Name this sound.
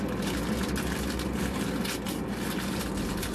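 ramen packet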